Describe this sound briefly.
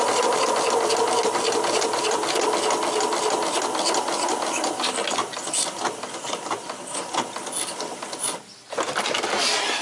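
Pfaff electric sewing machine stitching a paper panel onto card.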